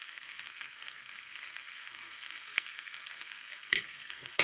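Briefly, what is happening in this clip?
Pollock pieces frying in oil in a grill pan, a steady sizzling hiss. A fork knocks against the pan now and then.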